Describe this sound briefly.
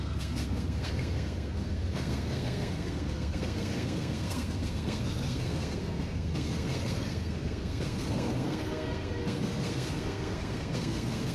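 A BNSF diesel freight locomotive passing close by.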